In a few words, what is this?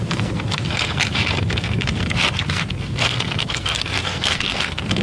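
plastic bag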